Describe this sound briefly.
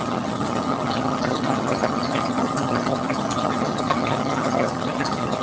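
Water pump running steadily: a constant hum with water trickling over it.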